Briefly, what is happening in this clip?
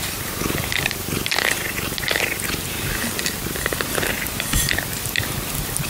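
A cat purring quietly while a rubber grooming brush is drawn through its fur.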